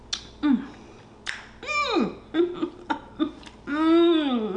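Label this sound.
finger snapping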